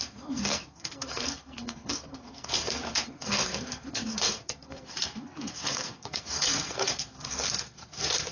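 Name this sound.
rooster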